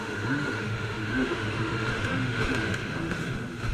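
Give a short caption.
Jet ski engine running at speed, its revs rising and falling constantly as it rides over chop, with the rush of water and spray.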